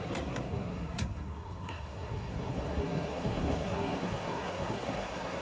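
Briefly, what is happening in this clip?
RV roof vent fan running: its motor hum rises in pitch as it speeds up, holds steady.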